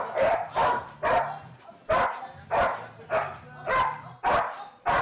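A dog barking loudly over and over, in a steady run of about two sharp barks a second.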